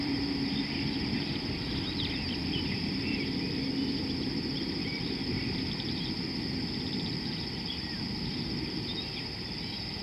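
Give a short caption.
Outdoor ambience dominated by a steady, high-pitched insect chorus.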